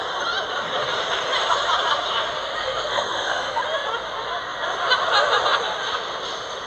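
Echoing hubbub of many children's voices in an indoor swimming pool hall, with snickering laughter among them.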